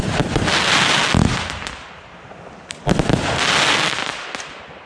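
Black Cat 'After Midnight' 190-shot firework cake firing two volleys. A quick cluster of sharp bangs comes shortly after the start and another about three seconds in, each followed by about a second of crackling that dies away near the end.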